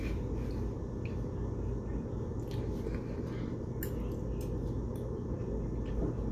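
Steady low room hum with a few faint clicks and rustles, one sharper click about four seconds in.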